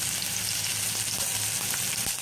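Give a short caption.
Tempering (tadka) for kadhi: garlic, dried red chilli, curry leaves, cumin and cloves sizzling in hot oil in a kadhai, with sharp pops from mustard seeds bursting in the oil.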